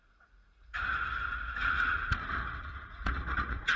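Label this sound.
microphone contact noise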